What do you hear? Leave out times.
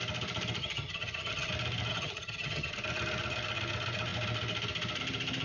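Turning tool cutting the outside of a green walnut bowl blank spinning between centers on a wood lathe.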